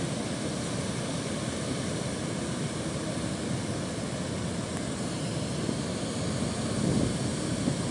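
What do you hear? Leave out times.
Steady rushing of a large waterfall in heavy flow: an even, low-weighted noise with no breaks.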